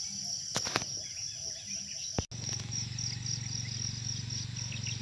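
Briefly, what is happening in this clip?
A continuous high-pitched chorus of insects such as crickets, with scattered bird chirps.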